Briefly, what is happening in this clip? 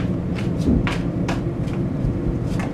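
Tarot deck being shuffled by hand.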